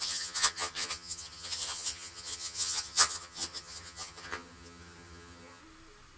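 Foil trading-card pack being torn open and crinkled by hand: a dense run of sharp crackles that dies away about four and a half seconds in.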